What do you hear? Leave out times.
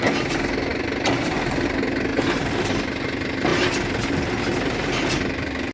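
Mahindra Yuvo 575 tractor's four-cylinder diesel engine running steadily while driving an Aambal straw baler through the PTO; the baler's chains and sprockets clatter.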